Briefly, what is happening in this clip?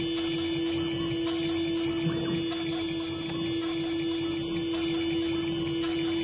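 CNC router spindle running at speed with a steady high whine while its small bit drills a copper-clad circuit board.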